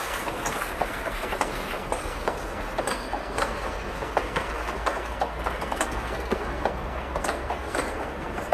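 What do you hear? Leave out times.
Steel wheels of passenger coaches rolling past close by, with a steady rumble and many sharp clicks as the trucks cross the rail joints.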